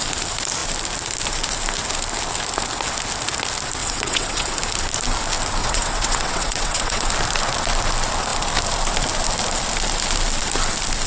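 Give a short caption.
Redwood model house burning fully ablaze.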